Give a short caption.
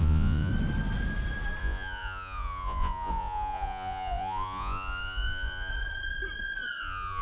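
A siren wailing: the pitch climbs quickly, holds.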